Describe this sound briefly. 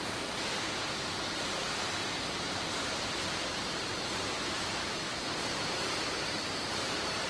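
Steady factory-hall machinery noise: an even rushing hiss with a faint high whine held over it.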